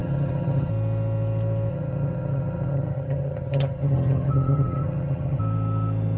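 Excavator's diesel engine running steadily, heard from inside its cab. About four seconds in, a warning alarm starts beeping about once a second as the machine moves.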